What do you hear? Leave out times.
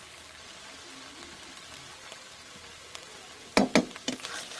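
Onion and spice masala sizzling in mustard oil in a steel kadai.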